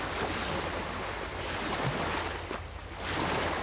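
Sea waves washing, with wind: a steady rush of water noise that swells and eases, dropping away briefly about three seconds in.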